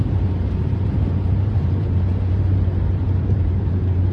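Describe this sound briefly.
Inside a moving car on a wet road.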